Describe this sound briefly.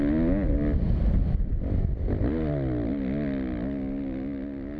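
Motocross bike engine heard from onboard while racing on a sand track, its pitch rising and falling over and over as the rider works the throttle.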